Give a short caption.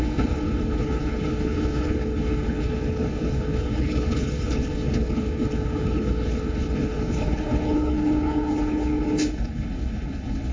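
Train horn sounding three long blasts of several tones at once.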